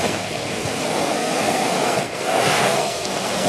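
Steady rushing hiss from the camera's microphone being swept quickly through the air and handled, with a brief dip a little past halfway.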